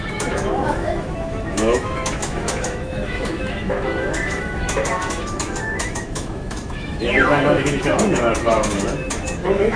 recorded on night ferry trelleborg - travemuende, august 10 to 11, 2008.